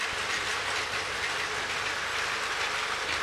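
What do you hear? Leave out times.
Battery-powered Plarail toy train running along plastic track: a steady whirring rattle from its small motor and wheels.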